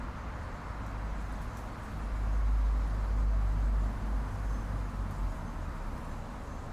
Av. Dom Pedro II - Castelo Branco, João Pessoa - PB, 58013-420, Brasil - Pátio Rádio Tabajara - PK
Rádio Tabajara da Paraíba. Gravado em dia CAVOK; Local sem pessoas utilizando TASCAM DR-05, microfone do gravador Stereo.